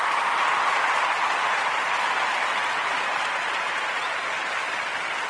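Applause from many people clapping, easing off slightly toward the end.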